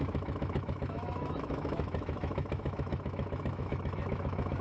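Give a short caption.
Fishing boat's engine running steadily at an even, fast pulse while the boat is under way.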